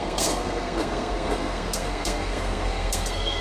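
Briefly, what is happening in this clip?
A freight train rolling past.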